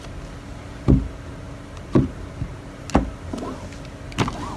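A tarot deck being cut into piles: stacks of cards set down one after another on a cloth-covered table, four sharp taps about a second apart.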